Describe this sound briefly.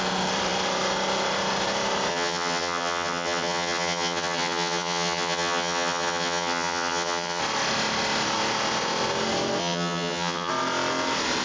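Nissan 350Z's 3.5-litre V6 running hard at speed on a track.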